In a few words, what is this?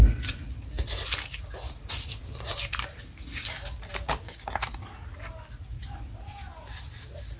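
paper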